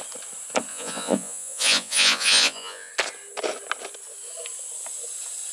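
A hand screwdriver scrapes and clicks as it backs a Phillips screw out of an RV slide-topper bracket. Three louder scraping bursts come close together about one and a half seconds in, with scattered small clicks before and after.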